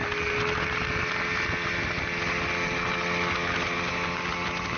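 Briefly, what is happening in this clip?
Motorboat engine running steadily at speed over rushing wind and water, its pitch shifting a few times.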